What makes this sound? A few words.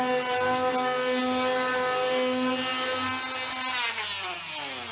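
multi-tool sander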